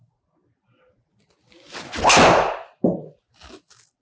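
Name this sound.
golf driver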